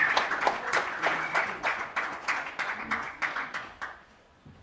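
Audience applauding, the clapping thinning out and dying away about four seconds in.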